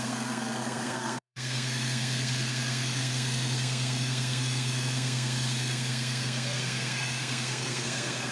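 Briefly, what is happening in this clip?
A 24-inch flour mill (atta chakki) driven by a 10 hp motor, running steadily while grinding grain, with a strong low hum.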